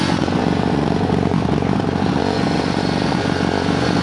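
Pit bike's small four-stroke engine running steadily on a stand. The engine smokes badly and is called shot, in need of a new top end.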